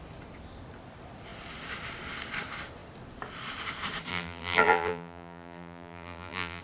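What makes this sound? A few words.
apple cutting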